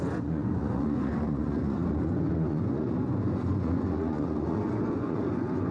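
Several Brisca F1 stock cars' V8 engines racing round the oval. The engine noise is loud and steady, with no break.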